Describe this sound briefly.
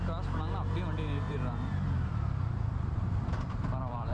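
Auto-rickshaw (tuk-tuk) engine running while under way in traffic, heard from inside the open cab. It is a loud, steady low drone whose pitch rises and falls as the throttle is opened and eased.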